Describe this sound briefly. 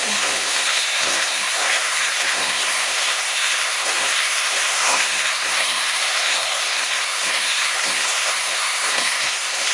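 Raw meat pieces sizzling steadily in hot oil in an aluminium wok, with occasional scrapes of a spatula stirring them around the pan.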